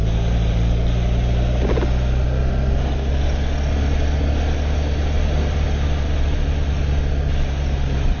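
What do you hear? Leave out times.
Motorcycle engine running steadily at road speed with a haze of wind and road noise.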